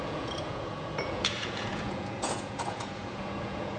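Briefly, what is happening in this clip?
A few short clinks and knocks of glass jars, bowls and utensils being handled on a kitchen counter while food is prepared.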